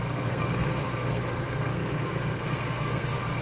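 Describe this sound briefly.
Metal lathe running, its cutting tool turning down a piece of bar stock: a steady machine hum with a thin high whine over an even hiss.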